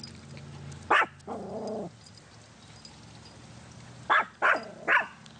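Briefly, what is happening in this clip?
Dog barking loudly in short, irregular single barks and quick runs of two or three, about fifteen in all.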